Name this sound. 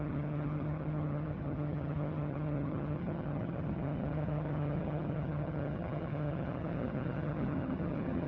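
jet airliner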